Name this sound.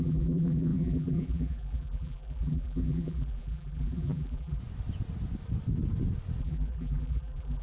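cricket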